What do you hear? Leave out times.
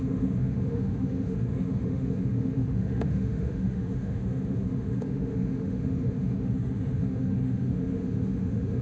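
Steady low rumble of cabin noise inside an Airbus A380, engines and airflow heard from a window seat as the airliner descends through cloud.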